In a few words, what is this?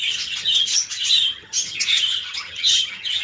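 budgerigar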